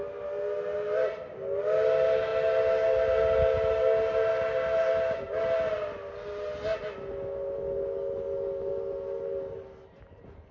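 The five-inch three-chime steam whistle of ET&WNC No. 12, a 1917 Baldwin narrow-gauge 4-6-0, blowing its chord in a series of blasts: one ending about a second in, a long loud blast, a shorter one, then a softer held note that stops about nine and a half seconds in.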